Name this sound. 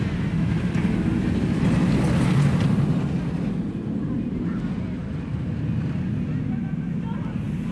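roller coaster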